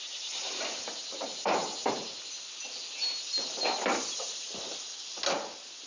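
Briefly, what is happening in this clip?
Footsteps on a steel sliding-door panel lying on the ground, the thin corrugated sheet metal knocking and clanking under each step. There are about eight sharp knocks at uneven intervals.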